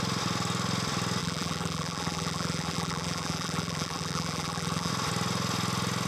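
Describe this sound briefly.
A small engine running steadily at a constant speed without pause, the kind of power unit that drives the hydraulic pump of a conductor compression press.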